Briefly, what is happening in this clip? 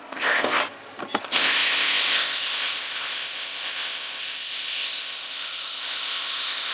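Compressed-air blowgun hissing as it blasts air through the jets of a dishwasher's lower spray arm, clearing out clogged gunk and paper.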